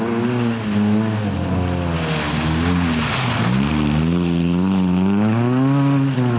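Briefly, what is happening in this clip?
Nissan Sunny rally car's engine revving hard as it drives by on a loose mud-and-gravel stage. The pitch climbs and drops several times with gear changes and throttle lifts.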